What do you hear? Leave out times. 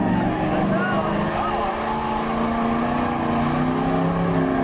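Pickup truck engine held at high revs as the truck churns through a deep mud pit, its pitch wavering a little as the tyres dig and slip.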